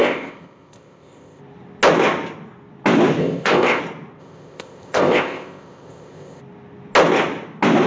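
Kimber pistol fired seven times at an uneven pace, about one shot a second with a quick pair near the middle and another near the end. Each shot rings out with a long echo from the indoor range.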